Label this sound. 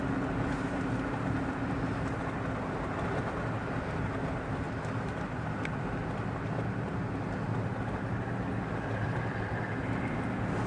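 car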